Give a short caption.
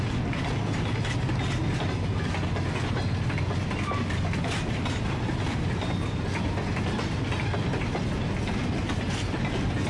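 Freight cars rolling slowly past, their wheels clicking over the rail joints in a continuous clickety-clack.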